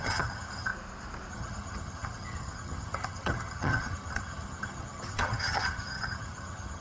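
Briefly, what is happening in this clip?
Plastic back case of an Asus S200E laptop being pried off by hand, its retaining clips snapping free in a series of sharp clicks and knocks at uneven intervals.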